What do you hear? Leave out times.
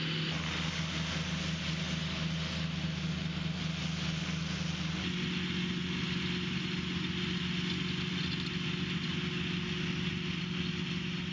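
John Deere 8330 tractor's six-cylinder diesel engine running steadily under load, pulling a Schuitemaker Rapide 3000 loader wagon as its pickup gathers grass. The low drone shifts abruptly in pitch and level several times.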